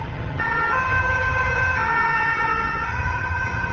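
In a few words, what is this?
siren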